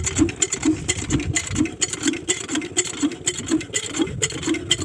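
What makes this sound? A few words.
diesel engine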